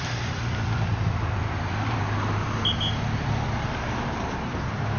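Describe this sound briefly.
Support cars and escort motorcycles passing close one after another: steady engine hum with tyre and road rush.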